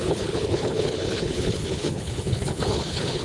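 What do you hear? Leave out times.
Wind blowing across the microphone, a continuous rushing that swells in gusts several times and eases between them.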